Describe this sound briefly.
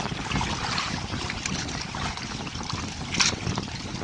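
Sea water sloshing and splashing around snorkellers holding onto a boat's bamboo outrigger, with wind buffeting the microphone.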